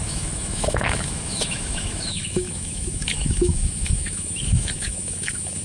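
Close-up chewing and crunching of crispy fried street food, a few sharp crackly bites with the loudest about a second in. A steady high-pitched whine runs underneath.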